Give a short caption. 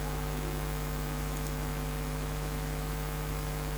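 Steady electrical mains hum with a low buzz running unchanged, picked up in the recording chain.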